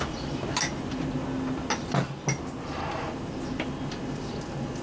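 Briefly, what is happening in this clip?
About a dozen irregular, sharp clinks as bangles and hands knock against a glass mixing bowl while dry gram-flour mix is worked by hand.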